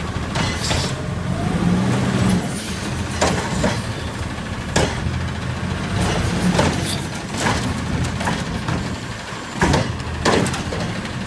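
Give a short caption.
Front-load garbage truck with a Curotto Can cart tipper: the diesel engine runs steadily while the can and arm clank and bang over and over as carts are grabbed and emptied, and the engine revs up now and then.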